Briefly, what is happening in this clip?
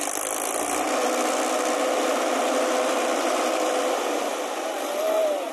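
Mahindra 475 DI tractor's four-cylinder diesel engine running hard to pull a loaded trolley stuck in a rut.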